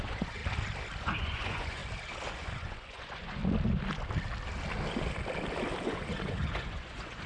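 Wind buffeting the microphone in a steady low rumble, with small wind-driven waves lapping against the lake's concrete bank.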